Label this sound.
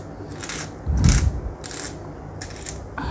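salt grinder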